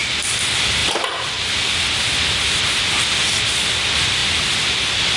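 Paper towels rubbing across a lab bench top as it is wiped down with 70% ethanol, over a steady hiss, with one short click about a second in.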